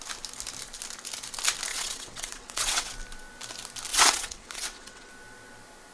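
Foil baseball-card pack wrapper crinkling and tearing as it is opened by hand: several short crinkles and rips, the loudest a little past three and a half seconds in, then only faint handling of the cards.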